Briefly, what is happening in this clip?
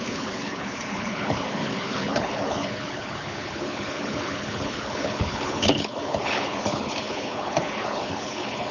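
Shark stick vacuum running steadily with its brushroll on carpet, with a few short crackles and clicks.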